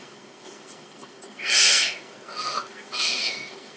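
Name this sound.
breathing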